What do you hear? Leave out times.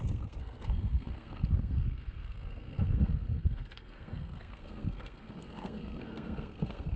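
Mountain bike being ridden down a rough bike-park trail: a continuous rumble of tyres over the ground with many uneven knocks and rattles.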